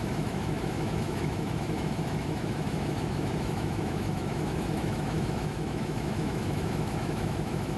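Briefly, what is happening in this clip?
Class M4 Alco-design diesel locomotive idling: a steady, even engine drone heard close to the engine hood. The old engine is running smoothly.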